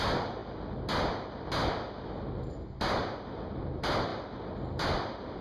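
Six pistol shots fired during an IDPA course of fire, each ringing off the walls of an indoor range. The first three come in quick succession, then after a short pause three more follow about a second apart.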